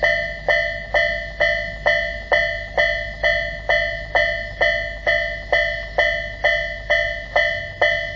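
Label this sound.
level crossing alarm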